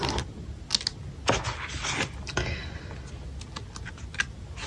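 Pages of a thick glossy photo book being flicked through by hand: faint, scattered paper flips and taps.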